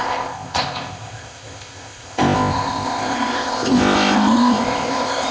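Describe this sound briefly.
Two knocks.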